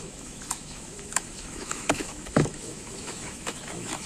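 A person chewing food with the mouth close to the microphone: a few scattered wet clicks and smacks at irregular intervals, the strongest a little over halfway through.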